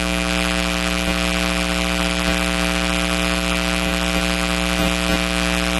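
Steady electrical hum with a buzzy edge, unchanging in pitch and level throughout.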